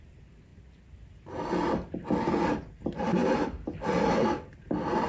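Spatula spreading a thick cream filling over an almond sponge cake layer, with about five soft scraping strokes, each about half a second long.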